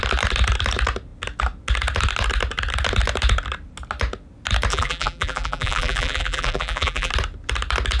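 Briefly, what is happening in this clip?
Typing test on an NK65 Entry Edition mechanical keyboard fitted with Ctrl-T Deep Sea keycaps.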